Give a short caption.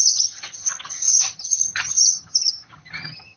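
Baby long-tailed macaque giving high-pitched squeaks and squeals: short calls that glide up and down, coming in repeated bursts with brief pauses between them.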